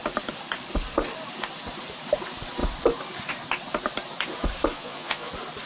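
Lawn sprinkler spraying water: a steady faint hiss with scattered sharp ticks and taps at uneven intervals.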